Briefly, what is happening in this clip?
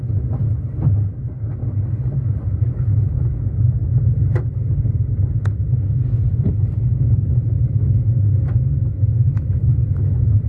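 Car driving on a wet gravel and dirt road: a steady low rumble of tyres and engine, with scattered sharp ticks and knocks.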